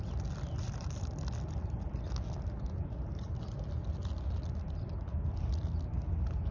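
Outdoor background noise: a steady low rumble, with faint crinkles and ticks from paper burger wrappers being handled while people eat.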